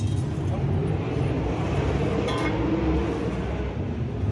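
Steady low rumble of sprint car engines running on the track. Just before the end, a sharp ringing clank of a steel tool striking metal.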